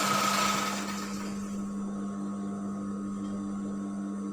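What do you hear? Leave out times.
Industrial sewing machine stitching fabric in several short runs.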